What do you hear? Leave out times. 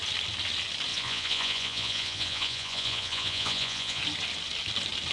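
Egg-and-crumb-coated shrimp frying in hot oil in a wok: a steady sizzle.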